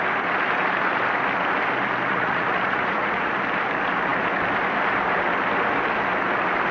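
Large tennis stadium crowd applauding steadily, a sustained ovation for the player who has just won the championship.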